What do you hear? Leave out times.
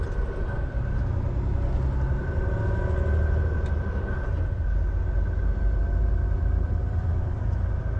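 Semi-truck running down the highway.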